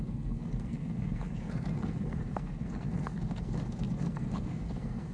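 Mountain bike descending a steep, stony trail: tyres rumbling over loose rocks while the bike rattles and clicks with the bumps.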